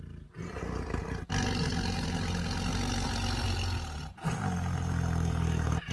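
Big cat growling and roaring in long, rough, deep calls, starting quieter and rising to full loudness after about a second, with brief breaks between calls near the middle and near the end.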